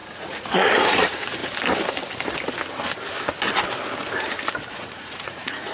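Scuffing and rustling of a climber's protective suit and boots against ice and rock as he lowers himself down on a rope, with scattered scrapes and knocks. A brief louder burst of noise comes about a second in.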